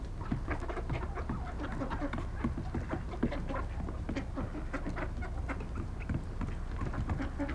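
A mixed flock of mallard ducks and wild turkeys feeding together, with a steady chatter of many short overlapping calls.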